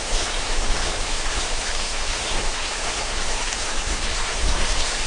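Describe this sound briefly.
Steady rush of running water, with intermittent low rumbles on the microphone.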